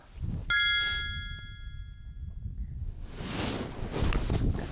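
A sharp metallic ding that rings on for about two seconds, then, near the end, the crack of a golf iron (an 8-iron) striking the ball.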